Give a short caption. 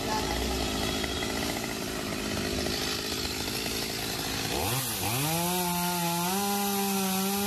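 Chainsaw running while cutting branches of a large fig tree.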